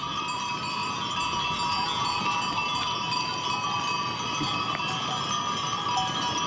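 Many bells on a herd of goats ringing together in a loud, steady jangle as the herd trots along, over the shuffle of many hooves on a stony track.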